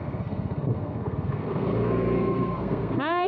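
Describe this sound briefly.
Motor scooter engine running at low speed, a steady low drone.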